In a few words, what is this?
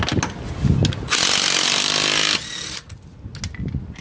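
impact wrench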